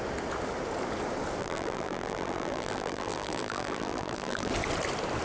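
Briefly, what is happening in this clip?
Steady rush of creek water.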